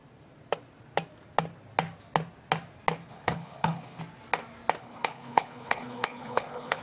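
Hammer tapping a starter motor's metal housing near the solenoid end in a steady series of light strikes, about two to three a second, with a faint metallic ring under the later ones. The tapping seats the part snugly so it won't come loose.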